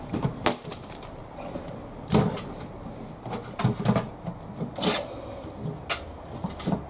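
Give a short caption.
Metal clanks and knocks as a steel padlock is set in place against heavy copper bus bars with gloved hands.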